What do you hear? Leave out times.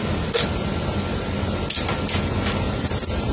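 Scissors snipping through a sheet of plastic canvas: faint, short, sharp snips at irregular intervals, about a dozen, some in quick pairs.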